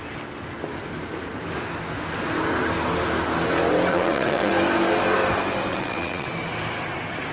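A motor vehicle passing by, its engine sound swelling to a peak about three and a half to four and a half seconds in and then fading away.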